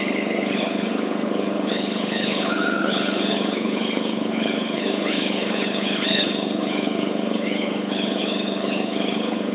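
Birds chirping and whistling, some calls sliding down in pitch, over a steady low mechanical drone.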